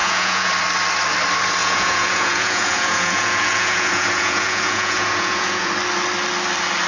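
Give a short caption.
Braun hand-held immersion blender running steadily as it purées a pot of leek and potato soup.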